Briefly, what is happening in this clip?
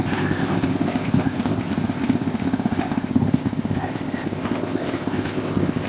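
A small engine idling steadily nearby.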